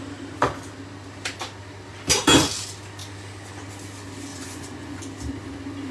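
Kitchen clatter: one loud, sharp clack about two and a half seconds in, a hard object knocked against cookware or the worktop, with a few lighter knocks around it. A steady low hum runs underneath.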